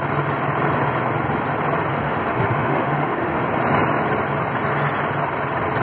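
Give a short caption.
Steady whirring hiss of an electric room air cooler's fan running, with a low hum from its motor.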